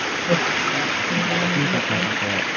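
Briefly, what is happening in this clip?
Small stream flowing: a steady, even rush of water with no breaks.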